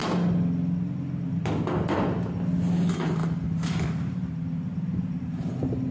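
Knocks and clatter from the rusty metal parts of a two-handled manual animal hair clipper as it is handled and set down on a concrete floor. There are several separate knocks, with a louder cluster about one and a half seconds in, over a steady low hum.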